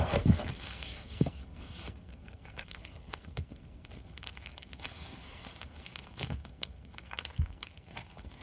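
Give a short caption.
Hands squishing, poking and stretching a thick, glossy white slime with blue beads mixed in.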